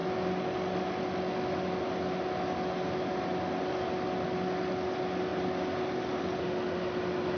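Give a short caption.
Diesel power pack of a self-propelled modular transporter (SPMT) running at a constant speed, driving the transporter slowly under a 180-tonne tank. It makes a loud, steady drone with a constant whine over it, unchanged throughout.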